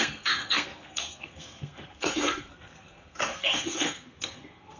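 Close-up eating sounds of people eating rice and curry with their fingers. Short, irregular mouth smacks and chewing noises come with soft clicks of fingers and food against plates, and there is a longer smacking noise about two seconds in.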